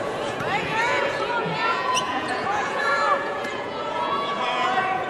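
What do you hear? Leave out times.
Basketball being dribbled on a hardwood court, with many short sneaker squeaks as players cut and shuffle, and faint voices in the large hall.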